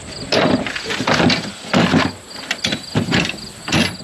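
A string of sharp knocks and scuffs, roughly one every two-thirds of a second, from someone moving about and setting up a gel block target. Crickets chirp faintly and steadily in the background.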